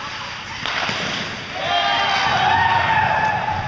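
Ice hockey play in an echoing rink: one sharp clack about a second in, then a player's long, drawn-out shout over steady rink noise.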